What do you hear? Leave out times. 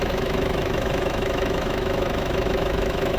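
Peugeot 308 II 1.6 BlueHDi 100 four-cylinder turbodiesel idling steadily, heard up close over the open engine bay, with no revving.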